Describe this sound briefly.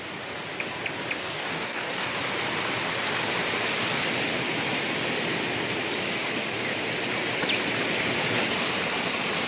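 Steady rush of a small river's flowing water.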